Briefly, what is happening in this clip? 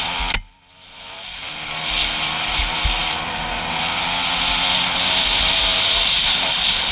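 Honda CRF250 dirt bike's single-cylinder four-stroke engine with an HGS aftermarket exhaust, ridden along a dirt trail, the revs rising and falling over and over as the throttle is worked.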